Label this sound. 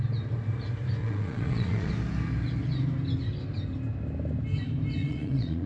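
rumble and birds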